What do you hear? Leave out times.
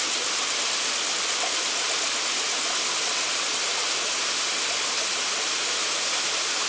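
Steady hiss and trickle of aquarium aeration: air bubbles from an air line in a box filter rising and breaking at the water surface.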